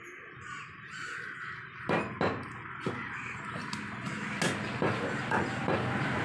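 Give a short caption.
Knife blade striking a wooden chopping block as a country chicken is cut into pieces: sharp knocks at an irregular pace, some in quick pairs.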